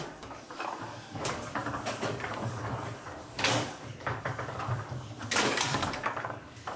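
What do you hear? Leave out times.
Foosball table in play.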